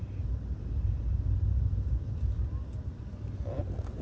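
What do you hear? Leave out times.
Steady low rumble of a moving passenger train, heard from inside the coach.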